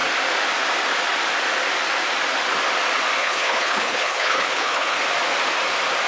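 A steady, even rushing hiss that does not change, with no breaks or distinct knocks in it.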